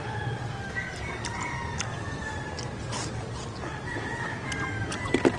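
A rooster crowing, with a few sharp clicks of watermelon being bitten and chewed near the end.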